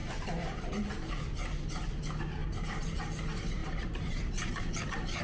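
A hand whisk beating wet pumpkin pie filling in a bowl, its wires scraping and clicking against the bowl in quick, uneven strokes.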